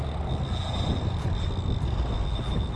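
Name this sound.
wind and waves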